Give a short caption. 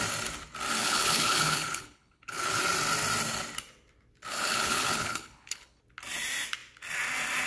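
The small battery-powered electric motors and gearing of a GMP electric ladder fire truck toy, whirring in about a dozen short start-stop bursts as the remote's buttons drive the aerial ladder up and down.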